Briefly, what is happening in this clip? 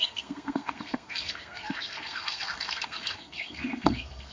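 Small songbirds chirping and singing.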